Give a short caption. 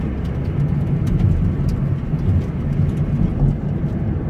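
A car driving along a road: steady engine and road rumble.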